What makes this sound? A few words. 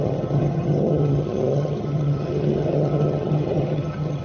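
rifle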